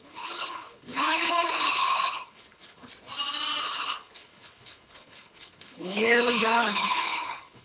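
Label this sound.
lamb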